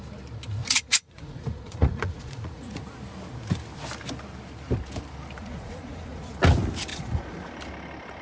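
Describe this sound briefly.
A run of sharp knocks and clicks.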